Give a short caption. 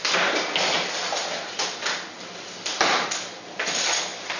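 LEGO combat robots fighting with spinning weapons: irregular hard plastic clattering and cracks as the spinners strike each other, with several sharper, louder hits along the way.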